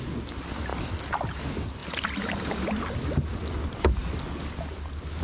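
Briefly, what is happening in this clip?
Sea kayak paddling: double-bladed paddles dipping and splashing in calm water with a steady wash of water along the hull, some sharper splashes or knocks.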